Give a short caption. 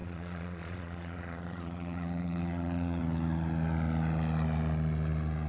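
Cessna 152's four-cylinder Lycoming engine and propeller running at takeoff power, growing steadily louder as the plane climbs out close by.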